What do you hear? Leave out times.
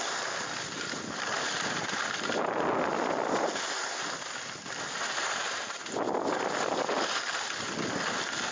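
Wind buffeting a handheld cell phone's microphone while skiing downhill, with skis scraping over packed snow.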